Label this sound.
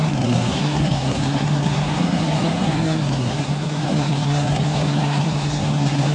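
tractor engine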